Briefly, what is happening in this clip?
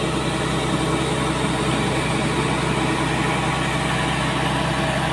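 Kubota DC-70G Plus combine harvester's diesel engine and grain unloading auger running steadily while threshed rice grain streams from the spout.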